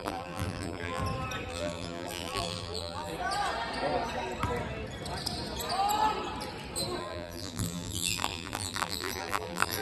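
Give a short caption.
Basketball bouncing on a hardwood gym floor during play, with indistinct voices of players and spectators echoing in a large gymnasium.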